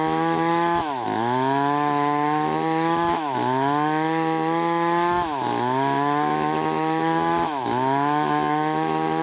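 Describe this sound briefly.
ZMC5566 two-stroke chainsaw running at high speed.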